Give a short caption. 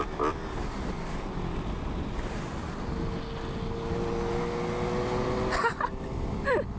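Suzuki motorcycle engine running at a steady speed under heavy wind rumble on the microphone.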